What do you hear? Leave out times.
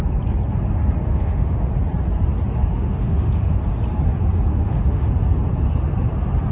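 Steady low rumble of outdoor harbour ambience, even throughout with no distinct events.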